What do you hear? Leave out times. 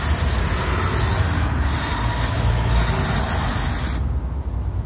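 Aerosol carburettor cleaner hissing out of its spray can into a dirty throttle body to flush off carbon gunk.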